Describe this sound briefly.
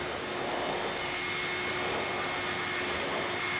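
National Capsule bagless footstool vacuum cleaner running steadily, a constant motor whine over its suction rush, while its floor nozzle is pushed back and forth over carpet.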